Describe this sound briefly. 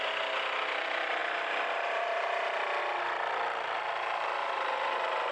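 Electric jigsaw running steadily as it cuts through the edge of a plastic tray.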